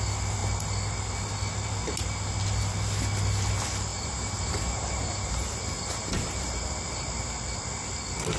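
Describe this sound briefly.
Crickets chirping steadily over a low, steady hum, with a few isolated sharp clicks.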